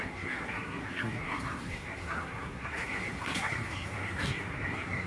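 A large flock of young broiler chickens peeping and chirping, many short calls overlapping without a break, with a couple of sharp clicks in the middle.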